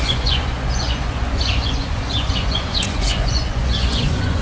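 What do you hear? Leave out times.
Small birds chirping: many short, high chirps, each dropping quickly in pitch, scattered irregularly over a steady low rumble of outdoor background noise.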